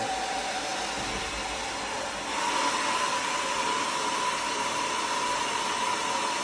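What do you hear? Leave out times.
Handheld hair dryer running on its cold setting, blowing air into an inflatable toy's propped-open valve. It is a steady rush of air with a faint whine.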